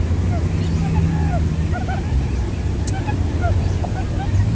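Quail calls: short arched notes repeated irregularly, about one or two a second, over a steady low hum. This is the lure call used to draw wild quail, and a single sharp click sounds about three seconds in.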